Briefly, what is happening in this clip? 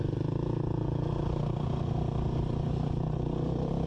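Enduro dirt bike engine running close-up from the bike, throttle rising and falling as it rides the trail.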